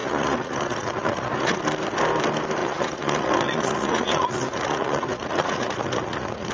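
Opel Astra GSi rally car heard from inside the cabin at speed: the engine runs at fairly steady revs under a constant rush of tyre and road noise, with a hiss and rattle of grit and ice hitting the car.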